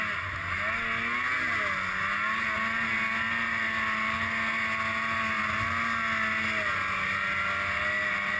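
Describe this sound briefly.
Polaris RMK snowmobile engine running under load through deep powder, its pitch rising and falling as the throttle is worked, over a steady hiss of track and snow.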